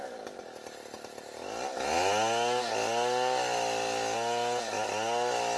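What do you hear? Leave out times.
Two-stroke gasoline chainsaw cutting into a felled durian log. The engine is revved up and down again and again, with long stretches held at high speed.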